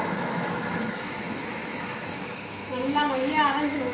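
Ultra Dura+ tabletop wet grinder running steadily, its stone rollers turning in the dosa batter.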